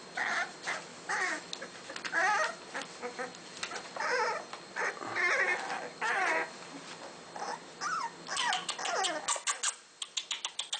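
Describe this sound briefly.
Blue-nose pit bull puppies whining and yelping as they wrestle in play: many short, high calls, several falling in pitch.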